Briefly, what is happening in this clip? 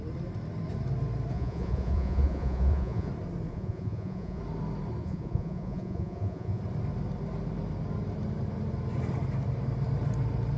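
City bus running, heard from inside the cabin: a steady low rumble of engine and road.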